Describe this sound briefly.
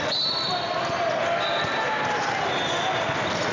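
Echoing din of a busy volleyball hall.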